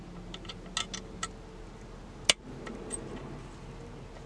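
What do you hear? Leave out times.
A few light metallic clicks and taps.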